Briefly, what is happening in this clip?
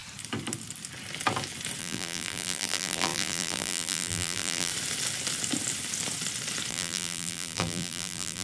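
Food frying in a hot pan, a steady sizzle with scattered clicks and taps, likely a utensil stirring against the pan.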